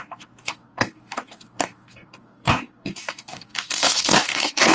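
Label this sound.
card pack wrapper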